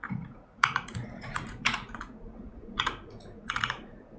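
Computer keyboard keys pressed now and then: a handful of separate clicks spread over the few seconds, as hotkeys are struck while modelling in Blender.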